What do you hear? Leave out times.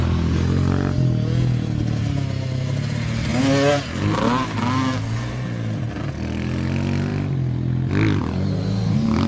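Small pit bike engines revving up and down as they lap a dirt track, the pitch rising and falling with each throttle change.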